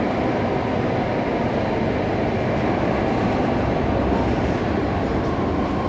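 Singapore MRT train running, heard from inside the carriage: a steady, even noise of wheels on rails and the train's running gear, with no change in level.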